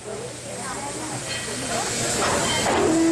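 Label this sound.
steam locomotive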